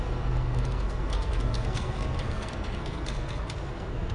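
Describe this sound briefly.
City street traffic noise.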